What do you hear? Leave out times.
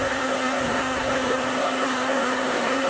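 Hand-held hair dryer running steadily, blowing air.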